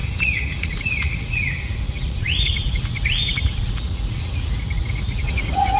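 Bird calls: a run of short, falling chirps about every half second, then two louder rising-and-falling chirps around the third second, and a longer, lower call starting near the end. A steady low background noise lies under them.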